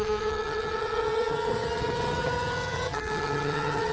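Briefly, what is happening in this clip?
Yamaha YZF-R6's inline-four engine under way.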